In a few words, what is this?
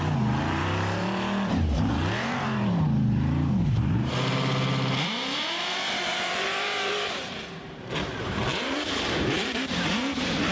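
race buggy engine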